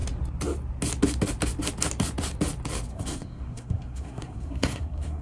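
Paper towel crinkling and rustling as a hand presses and pats it down over a paint-covered fern leaf on newspaper to print it: a quick run of light taps and crinkles in the first half, thinning out later.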